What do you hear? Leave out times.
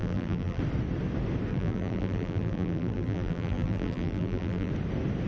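Steady wind rushing over the microphone of a moving motorcycle, with the riding noise of the bike and its tyres blended underneath and no distinct engine note.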